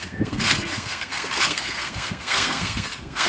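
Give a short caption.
Kids jumping on a trampoline mat covered with wet Orbeez water beads.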